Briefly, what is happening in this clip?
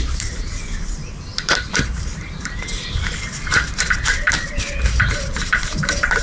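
Screwdriver turning a screw into a Quad Lock phone mount.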